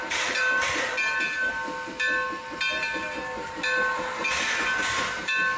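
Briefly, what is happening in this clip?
1913 Lima-built Shay geared steam locomotive pulling away under steam.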